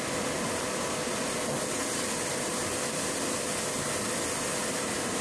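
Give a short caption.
Transfer molding machine running: a steady mechanical hum and hiss with a held mid-pitched tone, and no distinct clunks or knocks.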